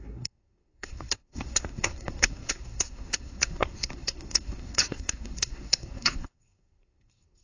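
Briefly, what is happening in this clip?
Kitten suckling milk from a baby bottle's nipple.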